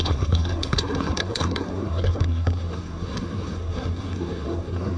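Bicycle ridden along a paved towpath: a steady low rumble of the ride with wind on the microphone, and scattered sharp clicks from the bike, most of them in the first couple of seconds.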